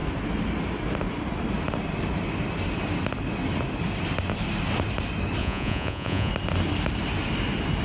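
R160B subway car running through a tunnel, heard from inside the lead car: a steady rumble with sharp, irregular clicks of the wheels over rail joints, and a faint steady high tone through the middle.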